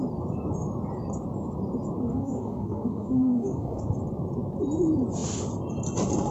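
Domestic pigeons cooing softly, several short low calls spread through, over a steady low background noise. There is a brief rustle about five and a half seconds in.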